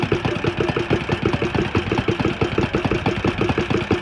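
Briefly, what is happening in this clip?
An engine idling steadily with a rapid, even pulse.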